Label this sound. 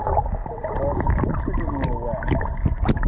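water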